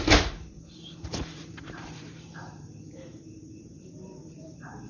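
A door banging open or shut with a sharp clack about half a second in, followed by a softer knock. After that, faint rapid, evenly spaced chirping in the night background.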